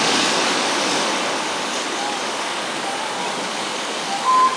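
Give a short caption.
Surf washing on the shore with some wind.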